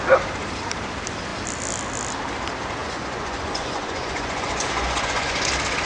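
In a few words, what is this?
diesel locomotive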